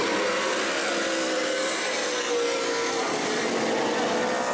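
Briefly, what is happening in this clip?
Modified stock car V8 engines running laps on a paved oval, their pitch rising and falling repeatedly as the cars accelerate down the straights and lift for the turns.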